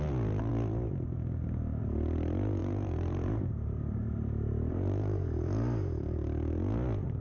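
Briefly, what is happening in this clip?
Quad (ATV) engine heard from the rider's position, revving hard and dropping repeatedly as the throttle is worked, with occasional knocks from the machine over rough ground.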